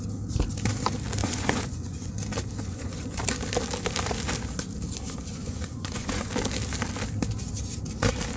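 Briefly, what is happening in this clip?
Soft handmade slabs of dried red dirt crumbling and breaking apart in wet hands, with continuous crackling, scattered sharp clicks and crumbs pattering into a basin of water.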